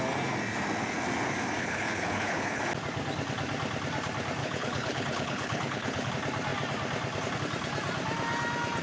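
A small engine runs steadily with a fast, even pulse, under a background of people's voices.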